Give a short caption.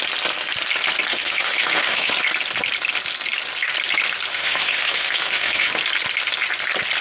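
A whole fish shallow-frying in hot oil in a frying pan.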